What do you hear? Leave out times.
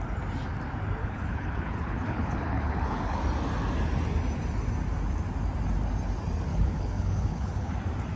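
Street traffic: a steady low rumble of vehicles.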